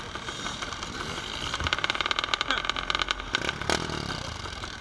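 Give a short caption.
Dirt bike engine running and revving up and down, with water splashing, as the bike rides through a shallow, rocky river.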